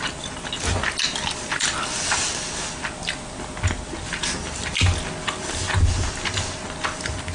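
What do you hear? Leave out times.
A person chewing sushi close to the microphone: many small, irregular wet clicks and smacks of the mouth, over a faint steady hum.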